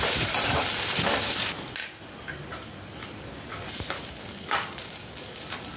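Sliced onions sizzling in hot mustard oil in a metal kadai while a metal spatula stirs and scrapes through them in several strokes. About one and a half seconds in, the sizzle drops sharply to a faint hiss, and there is one sharp knock about four and a half seconds in.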